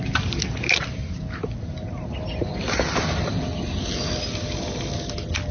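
Outdoor ambience with low wind noise on the microphone and a faint steady hum, broken by two sharp clicks, one about half a second in and one near the end.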